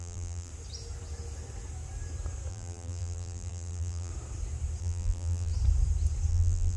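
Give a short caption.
Steady high-pitched drone of insects.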